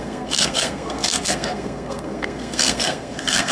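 Kitchen knife slicing scallions on a wooden cutting board: about eight soft, uneven chops, several in quick pairs.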